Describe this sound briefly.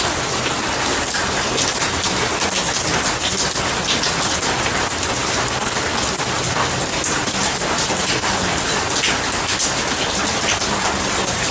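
Steady recorded rainfall, an even hiss with many small ticks of drops, used as the masking track of a subliminal audio.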